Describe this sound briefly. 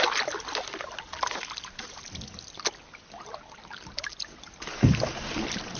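Canoe being paddled up a narrow, reedy creek: paddle strokes and water splashing, with irregular knocks against the hull.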